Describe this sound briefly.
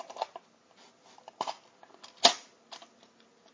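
Light clicks and rattles from hands handling a Dangerous Power G3 paintball marker and its loose parts with the grip frame off.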